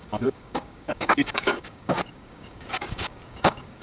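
Scattered clinks and knocks of metal tools being handled, then one sharp, loud metal strike near the end: a hammer hitting a center punch set on a round steel plate to mark a spot for drilling.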